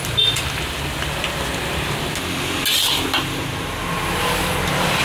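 Metal spatula clinking and scraping against a metal wok as water spinach is stir-fried, over a low steady frying noise. A few sharp clanks stand out, the loudest about three seconds in.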